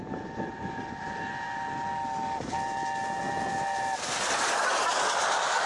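LNER A4 steam locomotive sounding its chime whistle as it approaches: a long blast, a brief break, then a shorter second blast, over the beat of its exhaust. The engine then passes and its coaches roll by close with a loud, steady rushing of wheels on rail.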